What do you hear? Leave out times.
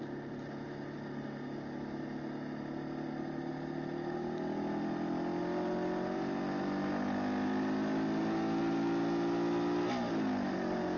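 Onboard sound of a Formula Vee's air-cooled Volkswagen flat-four racing engine, heard from the cockpit.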